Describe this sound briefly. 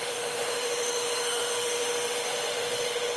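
Machine polisher with a foam pad running steadily on a car's clearcoat, a constant motor hum under the pad's rubbing.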